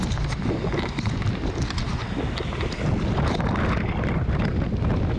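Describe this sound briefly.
Gale-force wind blasting across the microphone: a loud, constant low rumble with scattered sharp ticks on top.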